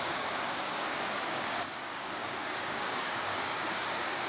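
Muddy floodwater of a swollen river rushing and churning past a rocky bank in a steady roar of water noise.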